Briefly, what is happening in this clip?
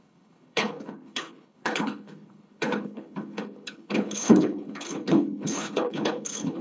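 Ratchet wrench clicking rapidly in quick back-and-forth strokes as it backs a nut off a bolt.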